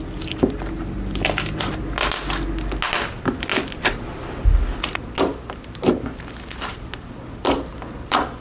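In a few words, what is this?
slime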